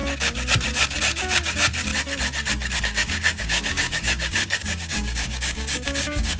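A carrot being grated on a fine grater: quick, even scraping strokes, several a second, that stop at the very end.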